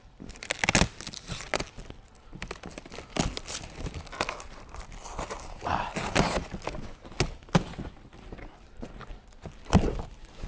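Plastic wrap crinkling and tearing while a cardboard box is opened and unpacked, with cardboard rustling and sharp knocks of the box and its contents being handled. The loudest knocks come about half a second in and near the end.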